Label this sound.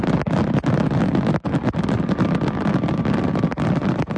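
fireworks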